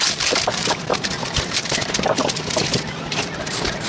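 Irregular knocking, clicking and scraping as gloved hands pull and work at the frame and trim around a built-in RV refrigerator, with a few short squeaks.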